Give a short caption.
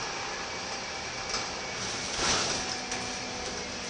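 Cabin noise of a Scania K230UB bus under way, heard from the rear seats over its rear-mounted diesel engine: a steady running hum with road and body noise.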